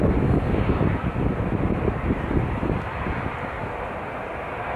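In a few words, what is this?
jet aircraft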